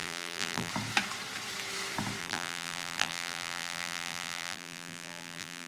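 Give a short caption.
Water boiling hard in a pan on a gas stove, with wooden chopsticks clicking against the pan as thin noodles are stirred.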